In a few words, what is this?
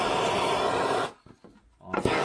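gas torch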